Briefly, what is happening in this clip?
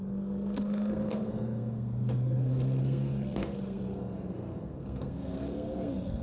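Dodge Challenger Hellcat's supercharged V8 running under way.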